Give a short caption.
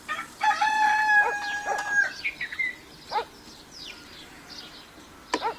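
Metal kebab skewers clinking as they are turned on a charcoal grill, a run of sharp clicks throughout.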